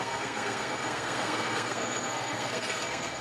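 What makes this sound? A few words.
train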